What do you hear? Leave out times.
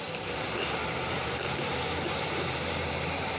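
Steady background noise with a low hum, broken by several short sharp clicks and knocks.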